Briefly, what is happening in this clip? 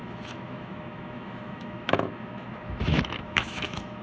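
Several short rustles and knocks over a steady low hum of room tone.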